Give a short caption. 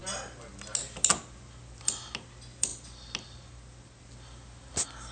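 Small plastic clicks and clatters from a string of Christmas lights and its plug being handled and plugged in overhead: several sharp separate taps over a low steady hum.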